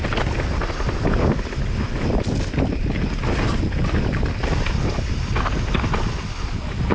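Mountain bike riding fast downhill on a dirt trail: a steady low rumble of wind buffeting the camera microphone and tyres on the ground, with frequent quick rattles and knocks from the bike over roots and ruts.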